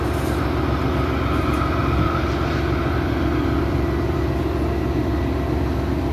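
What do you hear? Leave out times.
Diesel locomotives of a stopped Amtrak passenger train idling: a steady low rumble with a constant hum.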